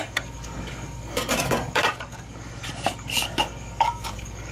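Metal tongs clinking and scraping against a cooking pot and an aluminium foil pan as pieces of pot roast are lifted out. The clinks come irregularly, in a quick cluster about a second and a half to two seconds in, then singly.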